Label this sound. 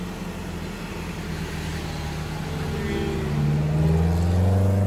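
car engine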